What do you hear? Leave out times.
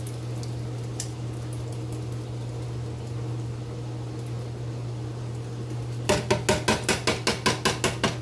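Metal cookware clinking over a steady low kitchen hum: a few scattered clinks.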